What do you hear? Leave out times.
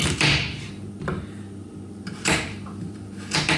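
Kitchen knife chopping vegetables into chunks on a chopping board: a few sharp, irregularly spaced chops.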